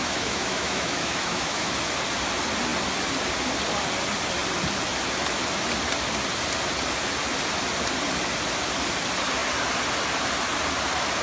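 Waterfall on the Neda River pouring into a pool: a steady, even rush of falling water.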